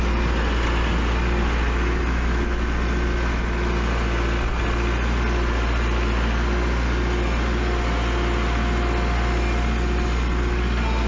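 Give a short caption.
Kubota L4701 tractor's four-cylinder diesel engine running steadily under load as the tractor pushes snow on chained tires.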